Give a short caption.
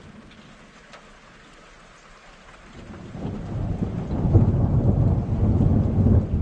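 Thunder rolling in long, deep rumbles that swell and fade in waves.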